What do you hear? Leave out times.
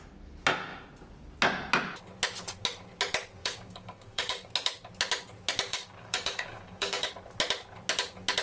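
Carving gouge driven into a block of wood in quick repeated strokes.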